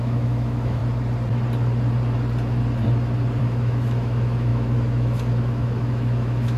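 Several faint snips of kitchen scissors cutting fresh basil leaves, spaced about a second apart, over a steady low mechanical hum like a running fan.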